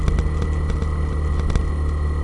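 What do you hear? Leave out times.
Motorcycle engine running steadily under a heavy low rumble.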